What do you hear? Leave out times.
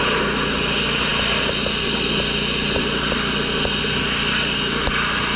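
Troy-Bilt gas pressure washer's small engine running steadily.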